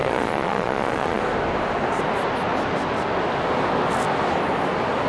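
Paint booth exhaust fans running with a steady rushing noise. In the middle come a few faint, short rustles of a cloth wiped over the primed truck cab.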